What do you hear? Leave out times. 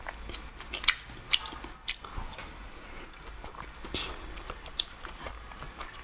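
Close-miked eating sounds: wet, sticky chewing and lip smacks from mouthfuls of a thick, stringy starch dessert with soft white balls, with many short sharp clicks scattered throughout. A low steady hum runs underneath.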